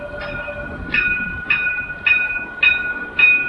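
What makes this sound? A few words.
tram bell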